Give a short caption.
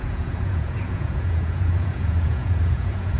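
Wind buffeting the microphone: an uneven, gusting low rumble with a faint hiss behind it.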